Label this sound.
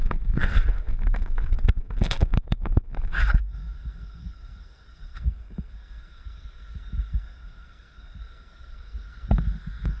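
microphone noise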